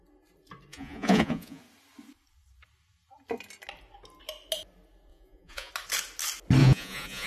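Kitchen food-prep sounds: a spoon scraping and clinking against a bowl, then a large knife cutting through a zucchini onto a cutting board, with two heavy thuds about a second apart near the end.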